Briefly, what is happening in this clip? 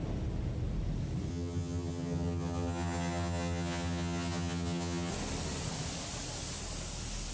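Touchless automatic car wash spraying water and foam against the body of a GMC Savana cargo van, heard from inside the van: a steady hiss of spray over a low, steady hum.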